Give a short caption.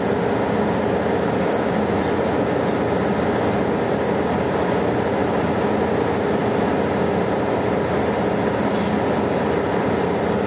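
Ship's engine-room machinery noise: a loud, steady drone with a constant hum running underneath, unchanging throughout.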